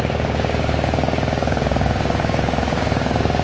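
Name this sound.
boat engine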